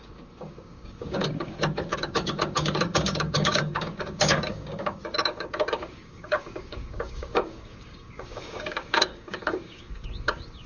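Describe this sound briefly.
Irregular metal clicks and clinks of hardware being worked by hand on a tractor's three-point hitch lower link while the old stabilizers are taken off.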